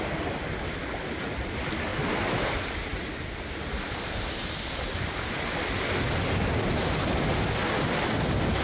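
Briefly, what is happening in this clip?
Surf on a sandy beach: small waves breaking and washing up the sand.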